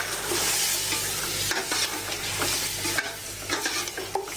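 Chicken, potatoes and tomato-onion-yogurt masala sizzling in oil in a steel pressure cooker, stirred with a metal spoon that scrapes and knocks against the pot now and then. The masala is being cooked down so the water from the yogurt and tomatoes boils off.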